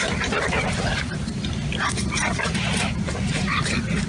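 Alaskan malamute and German shepherd puppy play-wrestling, with short scattered dog noises near the start, about two seconds in and near the end, over a steady low rumble.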